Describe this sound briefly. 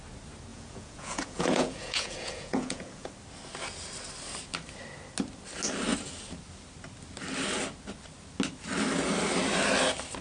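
Leather and a paper template being handled and cut on a cutting mat: rustling and scraping, a rotary cutter drawn along a metal ruler through the leather in a few long scraping strokes, and sharp knocks as the ruler and tools are set down. Later there are scattered clicks over a faint steady hum.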